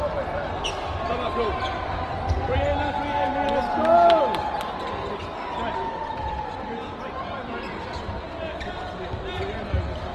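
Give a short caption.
Sports hall hubbub: many players' voices overlapping, with dodgeballs bouncing on the wooden floor now and then.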